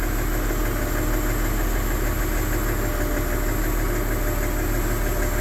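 Massey Ferguson 1135 tractor's six-cylinder Perkins diesel engine running at a steady speed.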